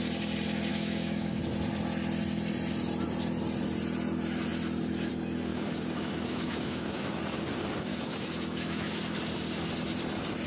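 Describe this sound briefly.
An engine running steadily at a constant speed, with an even hum that does not change.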